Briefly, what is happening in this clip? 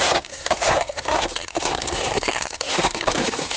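A large furry animal rubbing and nosing against the camera trap, its fur and body scraping on the housing close to the microphone.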